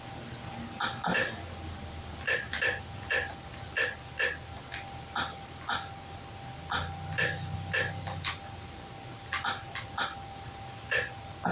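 An irregular series of light clicks or taps, one or two a second, over a faint steady hum.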